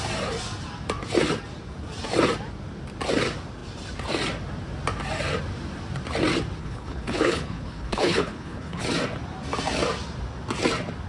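Metal-bladed paddle scraping and sweeping around a large steel wok as it stirs thick batter, in rough rasping strokes about once a second.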